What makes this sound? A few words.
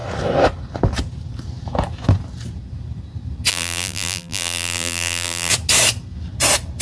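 spray can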